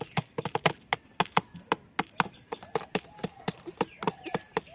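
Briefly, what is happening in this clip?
Pigeons pecking lentils out of a plastic jar.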